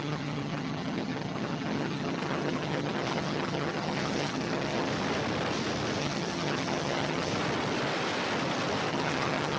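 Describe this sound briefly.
Honda CBR250R single-cylinder engine pulling away and accelerating through the gears: several rising sweeps in pitch, each broken off by an upshift, settling to a steady pitch at cruising speed. Wind noise on the microphone grows loud as speed builds.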